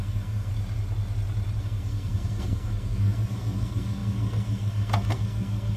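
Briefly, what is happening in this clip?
Plymouth Volare's engine idling steadily.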